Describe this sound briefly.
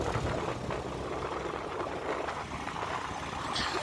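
An emergency-vehicle siren in a rapid yelp.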